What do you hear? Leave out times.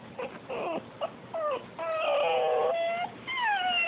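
West Highland White Terrier crying: a long run of high whines and whimpers, most sliding down in pitch, one after another with short breaks between.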